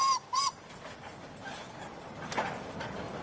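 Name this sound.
steam locomotive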